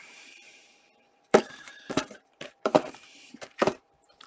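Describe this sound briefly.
Sealed cardboard hockey card hobby boxes being handled and set down on a table, making about half a dozen sharp knocks and thuds as they are stacked.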